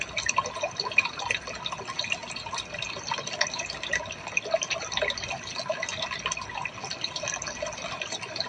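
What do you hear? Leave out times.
Freshwater aquarium water circulating: a faint, steady patter of small drips and bubbles at the water surface.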